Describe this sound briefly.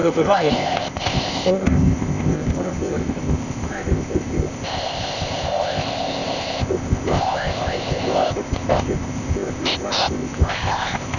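Muffled, indistinct voices over rumble and knocking on the camcorder microphone.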